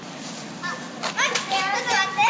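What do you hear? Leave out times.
Children's high-pitched voices calling and squealing as they play.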